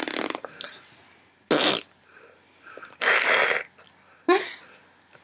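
Small children blowing raspberries: four short spluttering blows, the loudest about one and a half seconds in. A short high-pitched child's call follows near the end.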